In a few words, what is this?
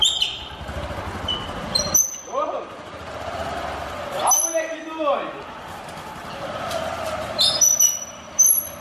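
motorcycle engine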